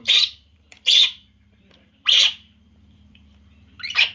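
Baby macaque crying: four short, high-pitched squealing cries, roughly a second apart.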